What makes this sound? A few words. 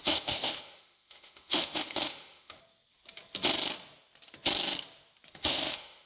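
impact wrench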